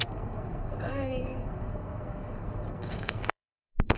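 Steady low drone of a moving car heard from inside the cabin, with a click near the start and a brief voiced hum about a second in. Rustling clicks from handling the earphone microphone follow near the end, then the sound cuts off to silence.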